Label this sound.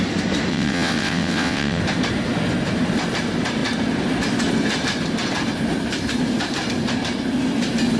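passenger train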